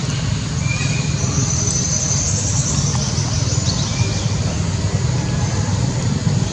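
Outdoor background noise: a steady low rumble like distant traffic, with faint insect buzzing and a couple of short chirps.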